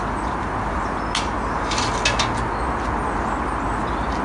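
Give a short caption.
A handful of sharp clicks and knocks at irregular intervals.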